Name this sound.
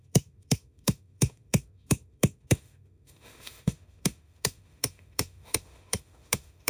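hammer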